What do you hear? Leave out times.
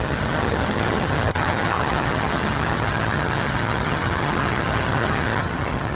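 Outdoor street ambience.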